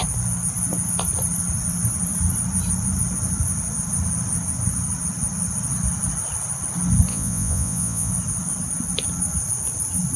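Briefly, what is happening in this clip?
Steady high-pitched insect chorus, a continuous pulsing chirring, over a low rumble of light wind on the microphone.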